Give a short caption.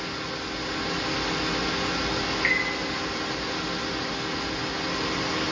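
DMG MORI NLX2000SY CNC turning center running with a steady hum carrying several low steady tones.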